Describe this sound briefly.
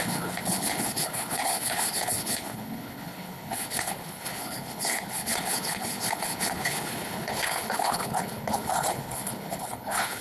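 Thin tin cans being handled, turned and set down on a stone countertop.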